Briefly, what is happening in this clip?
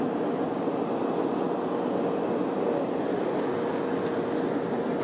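Passenger aircraft cabin noise heard from inside the cabin: a steady rush of engine and airflow noise with a faint constant hum.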